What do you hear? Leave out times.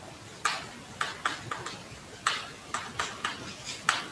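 Chalk writing on a blackboard: faint, irregularly spaced taps and short scratches as the letters are formed.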